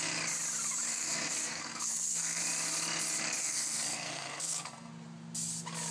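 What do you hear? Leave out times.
Airless paint sprayer hissing as paint is sprayed from the gun onto a garage door, the spray cutting out briefly several times as the trigger is let go, over a steady low hum.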